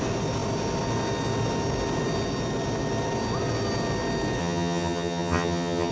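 C-130's four Allison T56 turboprop engines running steadily, a loud drone with high turbine whine, heard from inside the cargo hold. A single click about five and a half seconds in.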